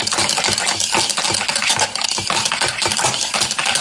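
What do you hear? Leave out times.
Wire whisk beating egg yolks in a mixing bowl.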